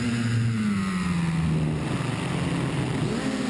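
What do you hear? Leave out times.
Multirotor drone's electric motors and propellers buzzing loudly, heard close from its onboard camera.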